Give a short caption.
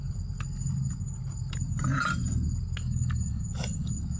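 Insects chirping, in a steady high trill with short repeated bursts, over a steady low hum.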